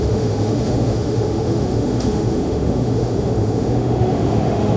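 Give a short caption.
Twin-wire gas-shielded flux-cored (HyperFill FCAW-G) welding arc running continuously on a mechanized carriage during a vertical-up weld: a steady, dense crackle over a low hum.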